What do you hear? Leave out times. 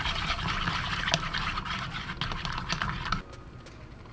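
Wooden chopsticks whisking egg into hot stock in an earthenware pot, a rapid clicking and scraping against the pot with the liquid sloshing.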